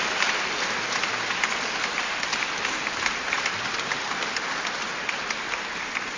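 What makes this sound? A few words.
audience applause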